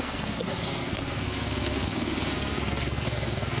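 An engine running steadily at constant speed, a low even hum.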